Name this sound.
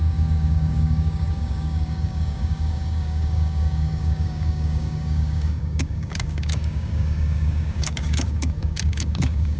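power seat motor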